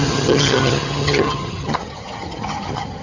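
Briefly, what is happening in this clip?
A metal spatula stirs and scrapes freshly added ground spices into onion masala frying in oil in a metal pot, against a sizzle.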